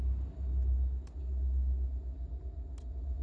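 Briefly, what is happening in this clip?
Freight train of grain hopper cars rolling past at low speed: a steady low rumble with many faint wheel clicks and thin, slowly gliding squeals.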